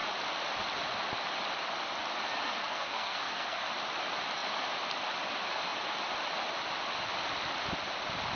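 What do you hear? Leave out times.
River rapids rushing: a steady, even hiss of churning whitewater that holds level throughout, with little deep rumble.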